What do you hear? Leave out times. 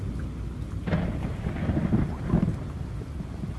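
Thunderstorm ambience: a low, steady thunder rumble under rain.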